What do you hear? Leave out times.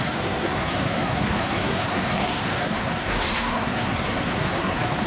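Slabs of beef searing in a hot frying pan with a sprig of rosemary: a steady sizzle with a few faint crackles.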